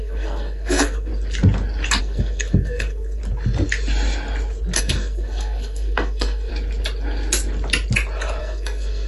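Hand-eating sounds at close range: irregular wet clicks and smacks of mouths chewing, with fingers squishing starch fufu and pulling apart tilapia in tomato soup. A few sharper smacks stand out among them.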